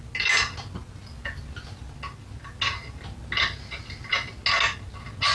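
Light, scattered metallic clicks and taps, about eight over a few seconds, from metal engine parts and tools being handled.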